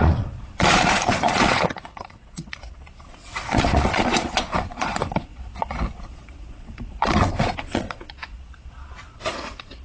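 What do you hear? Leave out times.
Irregular crunching bites and chewing of raw vegetables, mixed with handling noises of food being taken out: knocks of jars and containers and rustling of plastic bags.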